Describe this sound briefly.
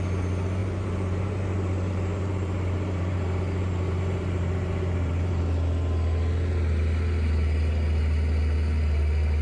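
Diesel engine of an off-road dump truck running steadily.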